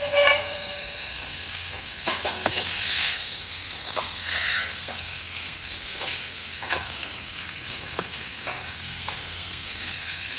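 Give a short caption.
Garden hose spray nozzle hissing steadily as its jet of water strikes a horse's legs and hooves and splashes on the wet ground, with a few light knocks now and then.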